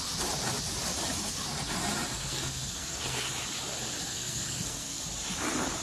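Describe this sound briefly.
Garden hose spray nozzle shooting a strong jet of water, a steady hiss, rinsing soap off an RV roof.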